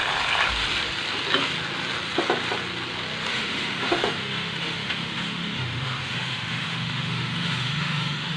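Soaked tanghun noodles frying with egg and spice paste in a nonstick wok: a steady sizzle, with the spatula scraping and tapping the pan a few times as the noodles are stirred.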